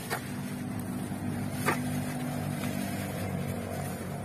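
A steady low mechanical hum, like a small engine running, with two short sharp clicks, one soon after the start and a louder one just before the two-second mark.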